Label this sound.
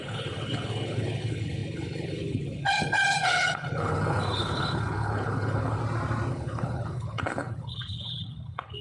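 car horn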